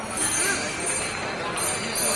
CK 39/73 Godowlia Road, Govindpura, Varanasi, Uttar Pradesh, Indien - varanasi, evening life
Varanasi, Uttar Pradesh, India, 17 February, 20:30